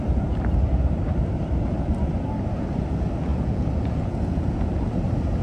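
Steady rush of water pouring over a long, low weir cascade, with wind buffeting the microphone.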